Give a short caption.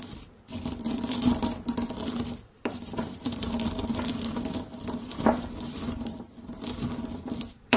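Stone pestle crushing whole roasted coffee beans in a stone mortar: continuous gritty crunching and scraping of stone on beans, broken by several brief pauses.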